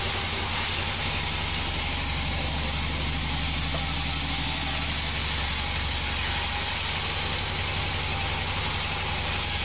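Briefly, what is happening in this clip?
Homemade band sawmill running steadily as its vertical blade cuts lengthwise through a log, a constant machine drone with a low hum.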